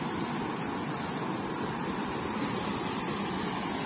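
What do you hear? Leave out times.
Shallow river rushing over small rock cascades: a steady, even rush of water.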